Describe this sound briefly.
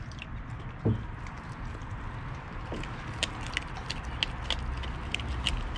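Lycan Shepherd puppy chewing a whole raw fish: irregular wet crunches and clicks as its teeth work through the scales and bones.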